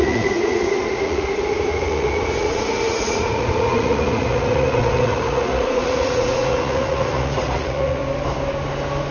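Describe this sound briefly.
Seibu 2000 series electric train pulling away, heard from inside the car: its chopper-controlled traction motors and gears whine in several tones that rise steadily in pitch as it accelerates, over a low running rumble.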